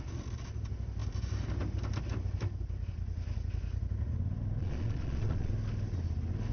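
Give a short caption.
Off-road vehicle engine running steadily at low trail speed, its pitch wavering a little with the throttle, with occasional knocks and rattles from the rough trail.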